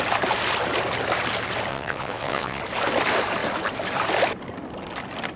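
Wind rushing across the microphone over choppy water splashing against a kayak's hull. The wind noise drops off suddenly about four and a half seconds in.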